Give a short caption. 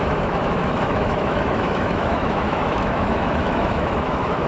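John Deere 5050E tractor's three-cylinder diesel engine running steadily under load, pulling a cultivator through the field in first gear.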